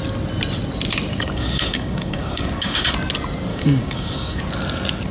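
Scattered sharp clicks of clam shells and utensils being handled while someone eats, with a brief voiced murmur about three and a half seconds in.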